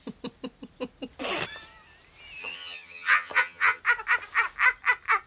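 Laughter that starts as low, stifled giggles in quick pulses with a breathy burst, then breaks into a loud, high-pitched laugh at about four pulses a second.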